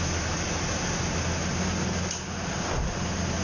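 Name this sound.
truck engine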